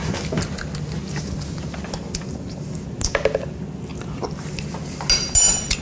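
Soup being tasted from a spoon: soft mouth sounds, a few light clicks about three seconds in, and a sharper ringing clink of the metal spoon near the end.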